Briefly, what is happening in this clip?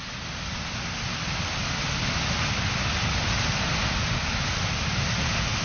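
Fast-flowing floodwater of the swollen Nith River rushing over its banks, a steady loud wash of noise under a low, uneven rumble of wind on the microphone.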